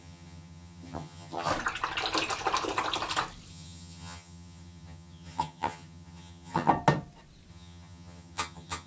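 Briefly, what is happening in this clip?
Watercolour brush clinking and tapping against a water jar and palette in scattered sharp clicks.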